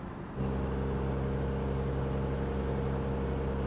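Road and engine noise of a pickup truck heard from inside the cab while driving. About half a second in it changes abruptly to a louder, steady engine drone at a constant pitch, as at a constant cruising speed.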